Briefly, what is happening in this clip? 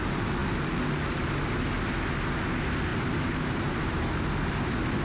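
Cessna 150's Continental O-200 four-cylinder engine and propeller droning steadily in flight, under a loud rush of wind across a wing-mounted action camera.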